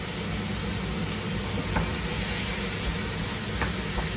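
Pumpkin, leek and other vegetables sizzling in a pot as they sweat in fat, over a steady low hum, with a few light clicks in the second half.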